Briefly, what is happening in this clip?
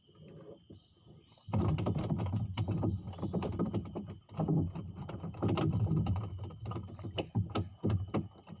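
A freshly caught fish thrashing on the wooden floor of a small boat.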